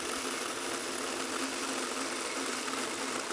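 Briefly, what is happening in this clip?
Tomyvic 6-inch cordless mini electric chainsaw running steadily under load, its chain cutting through a log.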